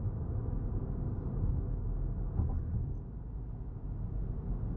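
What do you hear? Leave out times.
Cabin noise of a car being driven: a steady rumble of tyres and engine.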